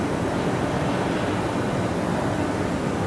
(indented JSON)
{
  "title": "Gare de Toulouse Matabiau, Boulevard Pierre Semard, Toulouse, France - Loud Buzz railway station",
  "date": "2021-04-17 10:00:00",
  "description": "Loud Buzz railway station",
  "latitude": "43.61",
  "longitude": "1.45",
  "altitude": "147",
  "timezone": "Europe/Paris"
}